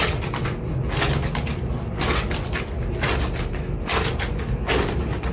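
A cotton dish towel being scrubbed and squeezed by hand in a plastic basin of soapy water: short wet squishes and splashes, about one a second.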